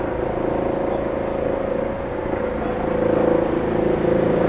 berlin, bürknerstraße: in front of radio aporee - police helicopter over neukölln
30.04.2009 23:45 police helicopter cruising over neukölln, probably observing suspicious mayday activities